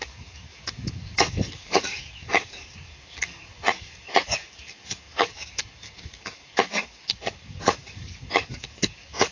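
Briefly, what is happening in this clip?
Cleaver chopping raw chicken on a round wooden chopping block.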